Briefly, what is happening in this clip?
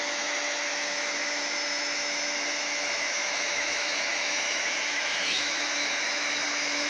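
CNC router spindle running steadily at speed while a small ball-nose bit carves a finishing pass into wood: a constant motor whine and hum under the hiss of the cut.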